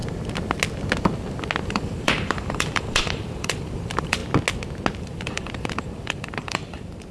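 Campfire crackling faintly, with irregular sharp pops that come thickest in the middle and die away near the end.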